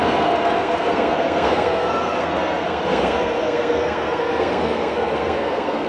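Kobe Municipal Subway 1000 series train running, heard from inside the car: a steady rumble of wheels on rail, with the whine of its Hitachi GTO-inverter traction drive sinking slowly in pitch as the train slows.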